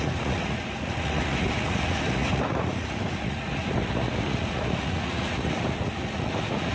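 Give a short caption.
Oshkosh airport crash-rescue truck running.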